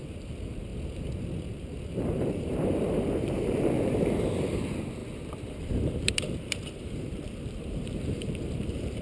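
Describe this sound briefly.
Wind buffeting the microphone of a bicycle's handlebar-mounted camera while riding, over a steady rolling rumble of the bike.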